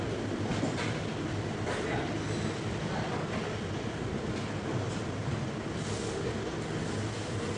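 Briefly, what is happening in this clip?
Steady rumble of fish-processing-room machinery.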